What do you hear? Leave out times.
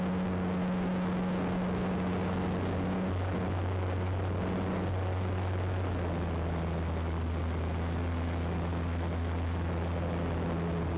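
Onboard sound of a radio-controlled model airplane in flight: the motor and propeller drone loudly and steadily under heavy wind rush on the microphone.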